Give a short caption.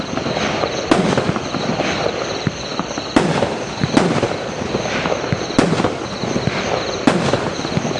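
Primed Pyrotechnics 1.3G consumer firework cakes firing.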